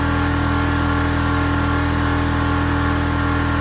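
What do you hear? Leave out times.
Steady hum of a motor running at a constant speed, with no change in pitch or level.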